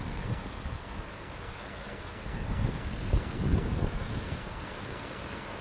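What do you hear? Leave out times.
Heavy rain pouring steadily, a constant hiss.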